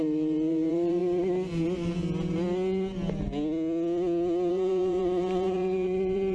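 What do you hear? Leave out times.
Dirt bike engine revving high and steady under throttle.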